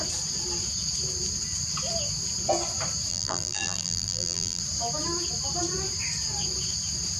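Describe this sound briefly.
Steady, high-pitched insect trilling.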